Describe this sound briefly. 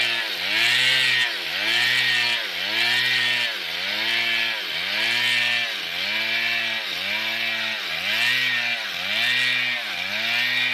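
Stihl two-stroke chainsaw ripping lengthwise along a wooden plank, running at high revs under load.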